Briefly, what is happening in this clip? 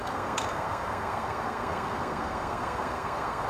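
Steady outdoor background hiss.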